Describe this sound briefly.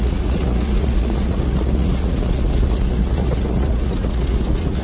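Steady running noise of a moving vehicle heard from on board: a low engine drone under a loud, even rush of wind and rolling noise, without a break.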